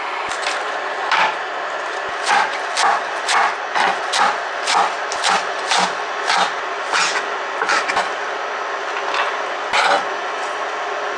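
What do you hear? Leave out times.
Ceramic-coated kitchen knife chopping vegetables on a wooden cutting board.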